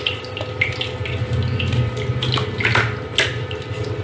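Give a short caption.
Hands swishing and churning water in a plastic basin as crumbled dry mud dissolves into it, with scattered small splashes and clicks.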